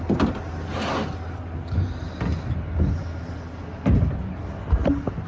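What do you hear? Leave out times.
Scattered knocks and clatter from a glass-fronted reptile enclosure being handled: glass doors and wooden branches bumped and shifted.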